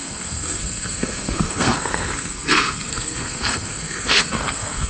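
A basset hound rolling on her back in a dirt and grass trail, her body scuffing and rustling against the ground a few times, with the loudest scuff about four seconds in. A steady high insect drone goes on behind.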